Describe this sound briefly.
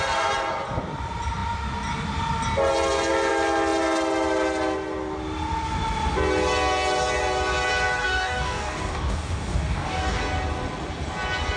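CSX freight locomotives sounding their air horn in several long blasts for a road crossing.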